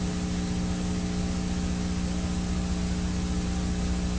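Steady hiss with a low electrical hum and its overtones: the background noise of a blank stretch of recording, with no other sound.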